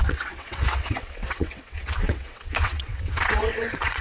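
Irregular footsteps on a stone and earth path, with low rumbling on the microphone and a brief voice near the end.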